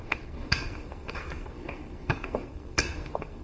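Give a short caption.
Wooden rolling pin working pizza dough on a floured countertop.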